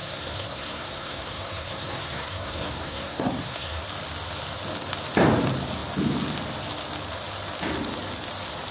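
Watery curry gravy sizzling and bubbling steadily in a pan over a raised flame, with a few soft splashes as strips of white radish are dropped in by hand. The loudest splash comes about five seconds in.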